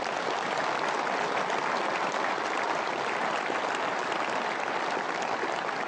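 A large audience in a big hall applauding: many hands clapping in a dense, steady wash that breaks out suddenly at the start and holds throughout.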